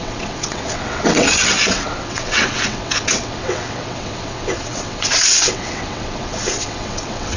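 Small handling noises from hand work on a dental model: short rustles and a few light clicks. The loudest rustle comes about five and a half seconds in.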